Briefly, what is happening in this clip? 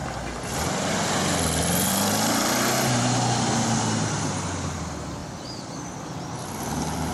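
Classic car engines revving up and dropping back again and again as they accelerate, brake and turn through a cone course. First comes a Volkswagen Beetle's air-cooled flat-four.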